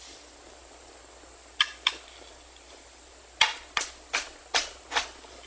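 Mallet striking a chisel while chopping out a lock mortise in wood: two sharp knocks about one and a half seconds in, then five more at a steady pace of about two and a half a second.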